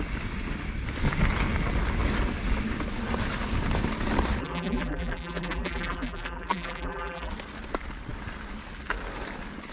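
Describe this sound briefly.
Mountain bike riding along a dirt trail: tyres rolling over dirt and rocks, with frequent clicks and rattles from the bike. A low rumble swells and fades several times.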